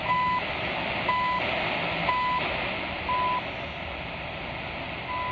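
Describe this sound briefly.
CHU Canada shortwave time signal received on 7850 kHz through a portable receiver's speaker.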